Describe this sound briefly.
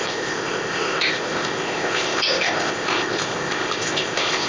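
A person chewing a mouthful of Subway Italian BMT sub, close to the microphone: soft, scattered wet mouth clicks and smacks.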